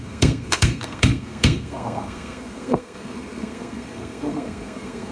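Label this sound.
hammer and chisel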